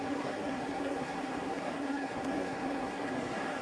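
Steady machine-shop hum from powered-up equipment, with a low tone that pulses on and off about twice a second and a couple of faint ticks in the middle.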